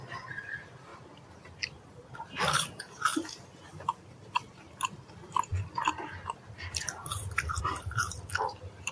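Close-up eating sounds of crispy fried food, French fries and fried chicken: crunchy bites, chewing and wet mouth clicks, with one loud crunch about two and a half seconds in.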